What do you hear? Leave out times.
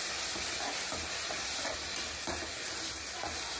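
Chopped onions, green chillies, garlic and ginger sizzling in ghee in a metal kadhai on medium heat. A metal slotted spoon stirring them scrapes and clicks against the pan every so often.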